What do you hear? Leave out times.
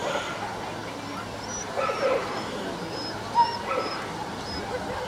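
A dog giving a few short yips and whimpers.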